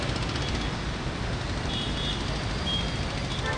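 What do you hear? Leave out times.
Traffic jam: a steady rumble of idling and creeping cars, auto-rickshaws and motorbikes, with vehicle horns honking several times.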